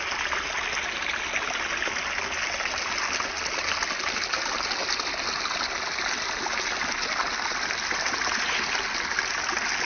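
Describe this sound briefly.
A small shallow brook running over stones and leaf litter, a steady rush of flowing water.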